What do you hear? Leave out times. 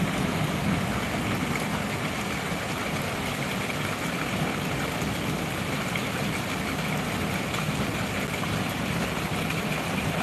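Heavy rain falling in a steady downpour.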